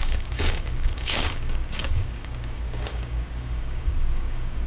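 Foil trading-card pack wrapper crinkling and tearing as it is pulled open: a handful of short rips in the first three seconds, the loudest about one and a half seconds in, then quieter handling of the cards. A steady low hum runs underneath.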